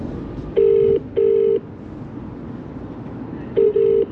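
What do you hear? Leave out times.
British phone ringback tone played through a phone's loudspeaker while an outgoing call rings unanswered.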